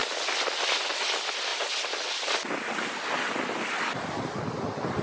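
Surf washing onto a beach, with wind buffeting the microphone; a low wind rumble comes in about halfway through and grows heavier near the end.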